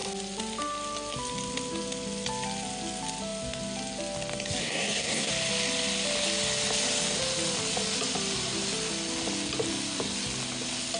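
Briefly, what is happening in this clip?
Food sizzling as it fries in a pan and is stirred, with scattered clicks of the utensil against the pan.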